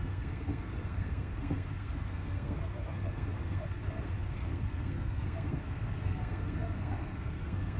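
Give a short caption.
Passenger train running, heard from an open carriage window.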